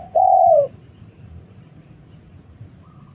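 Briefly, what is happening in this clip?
Spotted dove (tekukur) cooing.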